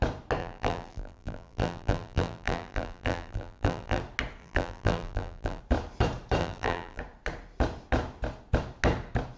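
Wooden pestle pounding salt cod in a marble mortar: a steady run of knocks, about three to four a second, breaking the cod into fine threads.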